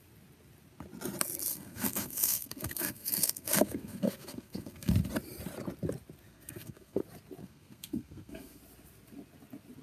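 A cardboard shipping box being handled and opened by hand: irregular scraping, rustling and small knocks of cardboard and packing tape.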